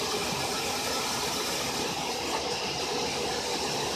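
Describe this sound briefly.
Portable sawmill running loud and steady while an acacia board is sawn through, with the carriage rattling along its rails.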